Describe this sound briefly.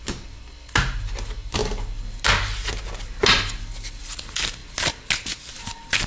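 A tarot deck being handled and shuffled by hand, giving a string of sharp card clicks and taps.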